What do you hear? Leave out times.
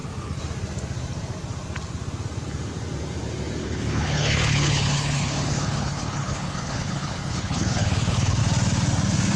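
Road traffic.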